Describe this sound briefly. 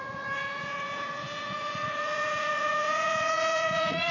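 Electric brushless motor and 6x5 propeller of a Tuffwing 32 RC flying wing whining in flight.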